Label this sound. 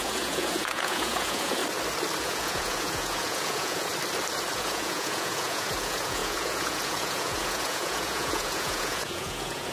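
river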